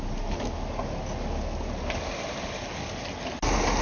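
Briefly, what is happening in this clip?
A boat under way: its engine running, with wind on the microphone and water rushing in the wake.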